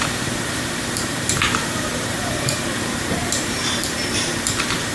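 About half a dozen scattered clicks from a computer mouse and keyboard, over a faint steady room hum.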